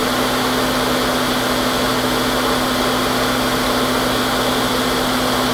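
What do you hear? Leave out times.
Steady electrical hum with an even blowing hiss from a hot-air rework station running while PS5 HDMI port pins are soldered.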